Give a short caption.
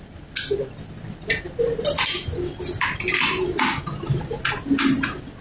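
Metal tools and parts clinking and knocking at the front drum-brake hub of a Honda TMX 125 motorcycle.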